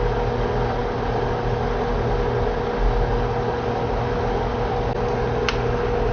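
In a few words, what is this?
fan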